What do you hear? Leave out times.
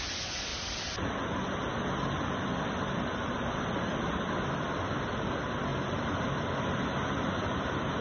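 Steady, loud rushing noise with a faint low hum beneath it.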